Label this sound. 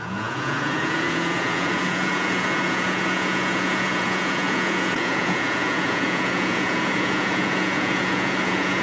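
blender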